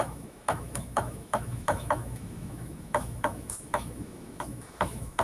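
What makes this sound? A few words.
stylus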